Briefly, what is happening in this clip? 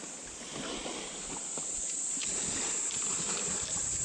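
Wind buffeting the microphone with a gusty low rumble, mixed with scuffs and clothing rustle from clambering over rocks, and a few faint clicks.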